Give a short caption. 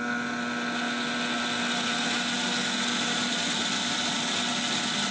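Hines dynamic balancing machine spinning a 454 big-block Chevy crankshaft with bob weights for a final balance reading.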